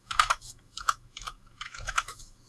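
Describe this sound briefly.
Typing on a computer keyboard: a string of separate key clicks in small, irregular clusters, ending with a single sharper key press as the command is entered.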